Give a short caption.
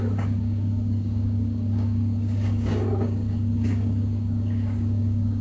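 A steady low hum.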